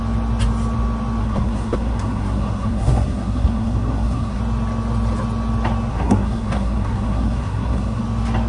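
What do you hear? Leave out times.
Steady hum of a running wall-mounted air conditioner, with household handling noises over it.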